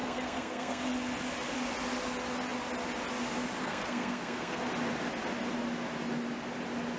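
Madrid Metro train rolling alongside the platform and slowing as it pulls in: a loud, continuous rumble of wheels on rails with a steady hum running through it.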